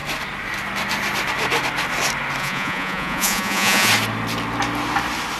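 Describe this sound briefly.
Sharpened divider point scraping round a circle in 3 mm Foamex PVC foam board, pressed in hard to score a deep cutting line. Repeated scratchy strokes.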